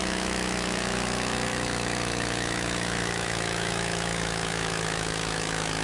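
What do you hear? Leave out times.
Super Stock garden pulling tractor engine running hard and steady while dragging a weight-transfer sled.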